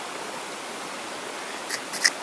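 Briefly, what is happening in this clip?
Steady hiss of outdoor ambience.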